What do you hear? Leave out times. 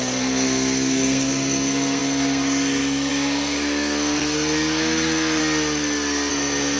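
Bajaj Dominar 250's single-cylinder engine free-revving on its stand.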